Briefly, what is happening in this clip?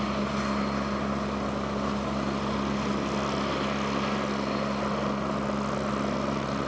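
Agusta A109E Power twin-turbine helicopter running on the ground and taxiing on its wheels, main rotor turning: a steady turbine whine and rotor hum over a low drone.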